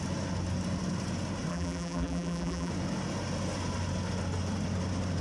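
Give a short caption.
Kubota combine harvester running steadily as it cuts standing rice, a continuous engine drone with a low hum.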